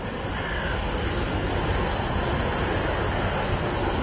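ChME3 shunting diesel locomotive's six-cylinder diesel engine running as it approaches, a low rumble getting slowly louder, over a steady high hiss.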